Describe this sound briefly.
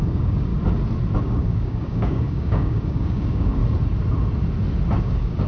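Commuter train on the Keikyu Main Line running through the station with a continuous heavy rumble, its wheels clicking over rail joints.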